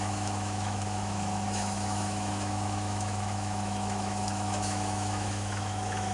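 Steady electric hum of a charcoal grill's rotisserie motor turning the skewers, over a faint sizzle of kebabs cooking on the coals.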